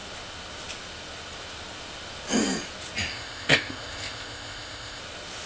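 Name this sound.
throat clearing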